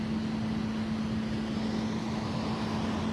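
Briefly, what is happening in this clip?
Idling vehicle engine, a steady drone over general street noise.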